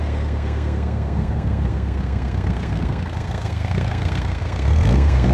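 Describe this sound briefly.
A 2000cc VW Beetle trials car's engine revving hard as it climbs a rough track.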